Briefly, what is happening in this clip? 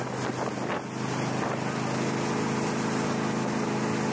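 Motorboat engine running steadily under way, with wind buffeting the microphone and water rushing past the hull.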